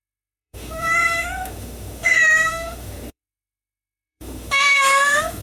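A domestic cat meowing three times, each meow about a second long: two close together, then a third after a short pause.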